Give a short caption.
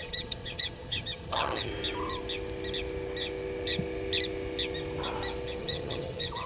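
A night bush chorus of insects chirping and trilling steadily.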